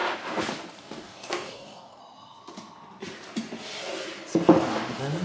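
Cardboard and foam laptop packaging being handled: rustles, scrapes and soft knocks as the box is opened and the laptop lifted out.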